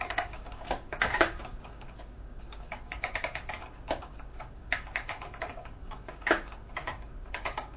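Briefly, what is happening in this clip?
Typing on an Apple IIe's built-in mechanical keyboard: irregular runs of key clicks with short pauses between words and lines.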